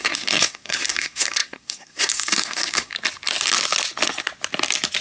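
Thin plastic packaging bag crinkling as it is handled and pulled open, with tearing of the clear plastic at the top. The crackling comes in uneven bursts that grow busier and louder from about halfway through.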